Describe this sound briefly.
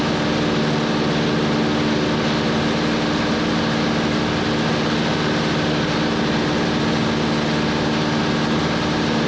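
Cessna 140's four-cylinder air-cooled engine and propeller droning in the cabin at a steady, unchanging power setting, with no change in pitch.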